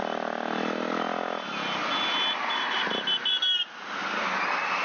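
Motorcycle engine running with a steady note for the first second and a half, then giving way to wind and road rumble as the bike slows onto a dirt shoulder. A run of quick high beeps sounds from about two to four seconds in.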